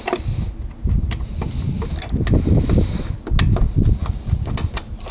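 Scattered sharp clicks and a key rattle as the ignition key is turned and dashboard switches are worked on a Honda Gold Wing 1500, with irregular low thumps of handling noise; the engine is not yet running.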